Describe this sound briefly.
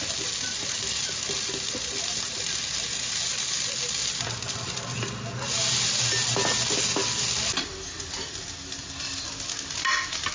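Yakisoba noodles sizzling in oil in a nonstick frying pan while they are stirred and pressed with long chopsticks, which tap against the pan now and then.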